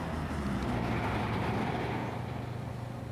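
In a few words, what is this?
ambient noise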